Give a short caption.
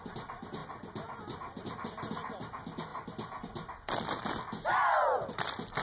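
Seated group of performers clapping and slapping in a fast, dense rhythm.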